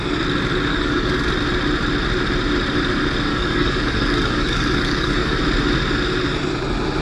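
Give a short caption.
Demolition derby car engine running hard from onboard.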